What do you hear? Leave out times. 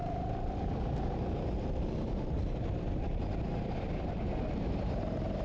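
Go-kart engine running hard on the track, loud throughout, its pitch rising on the straights and dropping back into the corners several times.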